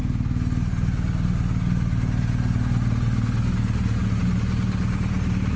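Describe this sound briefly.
BMW R1250 GS Adventure's 1254 cc boxer twin idling steadily in neutral, a low even engine note with no revving.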